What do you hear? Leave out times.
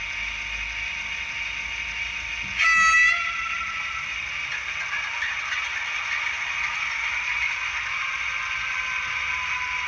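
Sound decoder of a model BR 231 diesel locomotive playing its diesel engine sound through the model's small speaker. The engine sound runs loud while the locomotive moves.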